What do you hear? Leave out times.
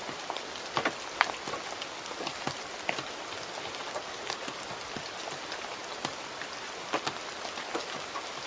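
Gentle rain falling steadily: an even hiss with frequent, irregular ticks of individual drops striking a surface.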